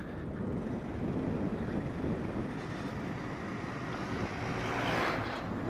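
Wind and road noise from a moving motorcycle ridden on a paved road, a steady rush that swells louder about five seconds in.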